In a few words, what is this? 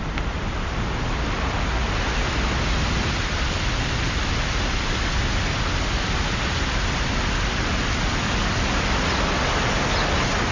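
rain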